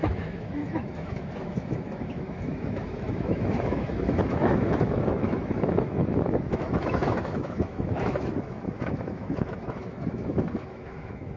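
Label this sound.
vehicle engine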